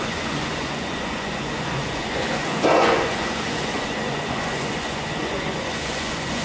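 Steady rumbling noise of a busy kitchen while a long ladle stirs a large steel pot of bubbling sauce, with one loud metallic clank about two and a half seconds in.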